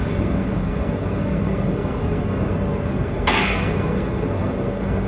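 Steady low hum of a standing electric train, with a sudden sharp hiss of compressed air released about three and a half seconds in. The hiss fades within half a second and is followed by two faint short puffs, typical of a train's pneumatic brake or air system venting.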